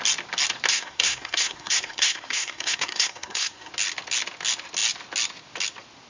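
Hand socket ratchet wrench clicking as it is swung back and forth to turn a bolt, in quick strokes of about three a second, with a brief pause near the end.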